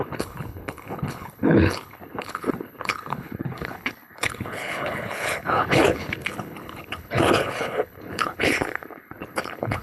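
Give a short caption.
A person chewing and crunching a mouthful of rice with spicy pickled pork trotter, with irregular mouth clicks and smacks.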